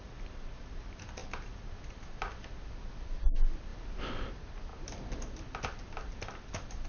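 Computer keyboard keys typed in short irregular clicks, with one louder low thump a little under three and a half seconds in.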